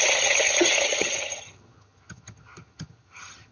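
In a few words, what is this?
rain, keyboard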